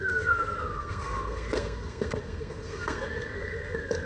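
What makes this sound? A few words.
siren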